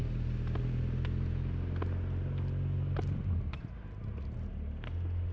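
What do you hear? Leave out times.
A motor vehicle's engine running at a low idle.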